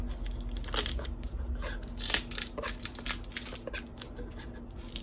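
Plastic end cap being pried and twisted on a cardboard mailing tube: scattered scrapes, creaks and small clicks, with sharper cracks about a second in and again a little past two seconds, growing quieter toward the end.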